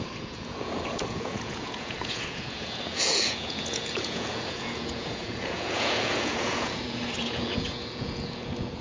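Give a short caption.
Handling noise aboard a kayak on open water: a series of short splashy knocks, a few sharp clicks and a steady rush of wind on the microphone.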